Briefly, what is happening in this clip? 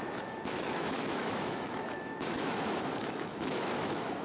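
Fireworks going off in a dense, continuous run of rapid bangs and crackling.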